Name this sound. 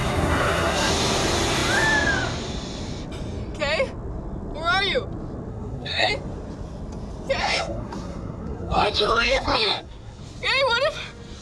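children's cries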